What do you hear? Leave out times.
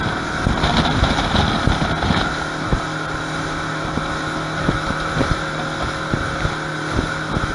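Motorboat underway at speed, its engine running at a steady pitch.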